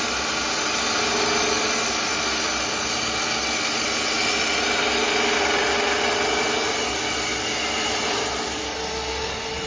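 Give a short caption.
CNC wood lathe running, its spinning abrasive brush sanding wheel rubbing against a turned wooden spindle to sand and polish it: a steady whir of motors with a continuous rubbing, scouring noise.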